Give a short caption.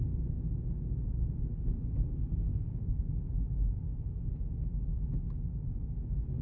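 Steady low rumble of a car's road and engine noise heard from inside the cabin, with tyres running on a wet road.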